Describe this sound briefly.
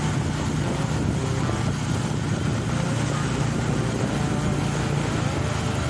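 Vehicle engine running steadily on the move, with a constant haze of wind and road noise.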